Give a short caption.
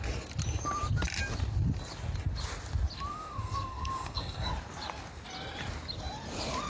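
Man whistling a tune in short phrases over the electric motor whine and tyre noise of an Arrma Big Rock RC monster truck driving on tarmac. A few sharp knocks.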